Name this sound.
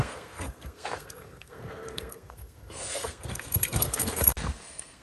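footsteps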